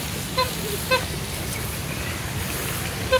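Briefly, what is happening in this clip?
A bird giving five short pitched calls, spaced unevenly, over a steady low background rumble.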